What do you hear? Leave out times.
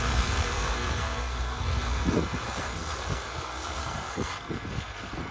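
New Holland TT75 tractor's diesel engine running under load as it pulls a three-disc plough through dry ground, a steady low drone.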